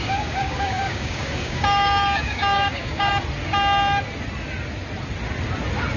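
A single-pitched horn tooting in a rhythm: one long toot about two seconds in, two short ones, then a longer one, over steady outdoor crowd noise.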